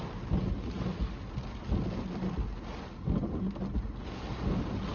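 Heavy thunderstorm rain heard from inside a car's cabin: rain drumming hard on the roof and windshield, over a steady low rumble with irregular dull thumps.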